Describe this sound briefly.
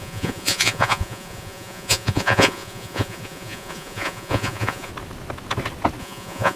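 Scattered light clicks and small rattles of hands handling a circuit board, its connecting wires and a plastic enclosure on a workbench.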